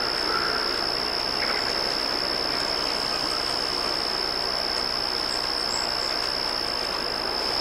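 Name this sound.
insect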